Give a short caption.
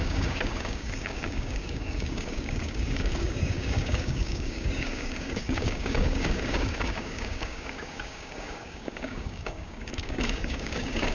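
Santa Cruz Nomad mountain bike riding down dirt singletrack: wind rushing over the camera microphone and tyres on the dirt.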